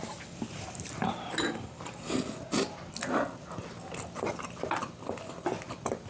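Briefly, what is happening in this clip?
Close-up chewing and crunching of quail balut: a steady run of short wet mouth clicks and crunches.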